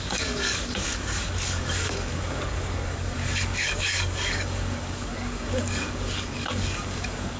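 Large kitchen knife cutting raw chicken on a wooden chopping block: scraping and slicing through the meat, with scattered sharp taps of the blade on the wood, the loudest about six and a half seconds in. A steady low hum runs underneath.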